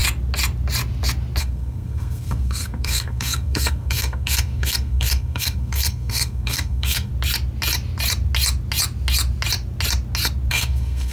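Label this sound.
knife scraping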